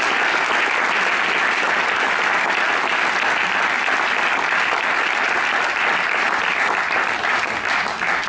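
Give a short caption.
Audience applauding.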